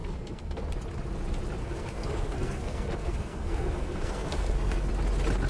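Heavy truck heard from inside the cab: a steady low engine rumble that grows heavier about four and a half seconds in, with scattered knocks and rattles as it rolls slowly over rough dirt road.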